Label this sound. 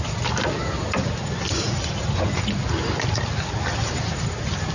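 rooster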